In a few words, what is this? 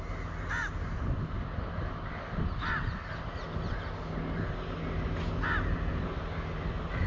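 crow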